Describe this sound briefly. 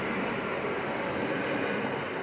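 An EN57 electric multiple unit passing close by.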